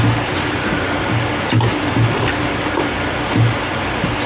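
A few scattered light taps and knocks as small craft supplies are handled and moved about, with one sharper knock a little under two seconds in.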